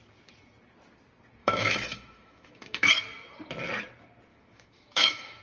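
Steel masons' trowels scraping and knocking mortar along the top of hollow clay bricks: a handful of sharp strokes from a couple of seconds in, each with a brief metallic ring.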